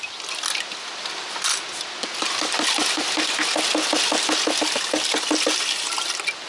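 A metal bucket of bitumen dissolving in petrol knocked quickly again and again, about six knocks a second for roughly three seconds, each with a short hollow ring, after two single knocks.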